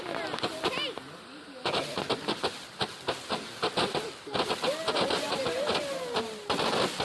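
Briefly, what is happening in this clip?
Consumer fireworks firing from ground tubes: dense, rapid crackling pops in clusters.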